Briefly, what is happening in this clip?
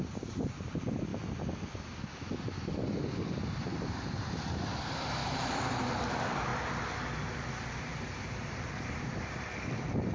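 Road vehicles passing close by.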